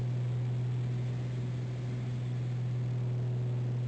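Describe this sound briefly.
Small propeller airliner's engines and propellers heard from inside the cabin in flight: a loud, steady low drone.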